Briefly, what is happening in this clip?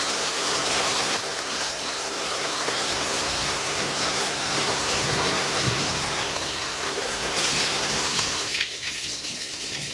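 Heavy rain pouring down steadily in a thunderstorm, a dense hiss of falling drops.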